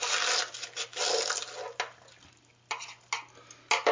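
A screwdriver chipping and scraping away the packing over the anode rod's hex nut on top of an electric water heater. Rasping strokes come in the first two seconds, then a few sharp clicks, over a steady low hum.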